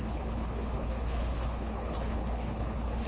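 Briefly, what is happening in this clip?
Sheets of drawing paper being handled and turned over one at a time, with light rustles and flicks, over a steady low background hum.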